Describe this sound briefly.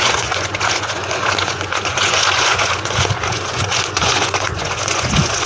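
Plastic courier mailer crinkling and rustling as it is torn open and handled by hand. Many small crackles.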